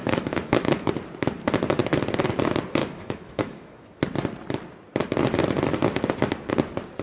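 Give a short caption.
Aerial firework shells bursting.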